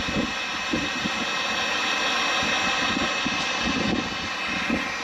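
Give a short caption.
Electric heat gun running steadily, its fan whirring at an even pitch while it heats and softens the roof sealant around an antenna base. Wind gusts buffet the microphone.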